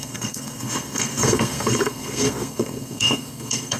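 Small clicks and taps of a hook against the plastic pegs of a Rainbow Loom as rubber loom bands are lifted and pulled off, with a light rustle of the bands. There is one sharper click about three seconds in and a smaller one just after.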